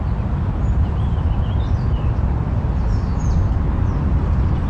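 Scattered short bird chirps and calls, clustered around two and three seconds in, over a steady low rumble.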